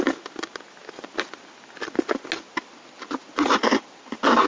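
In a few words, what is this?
embroidery needle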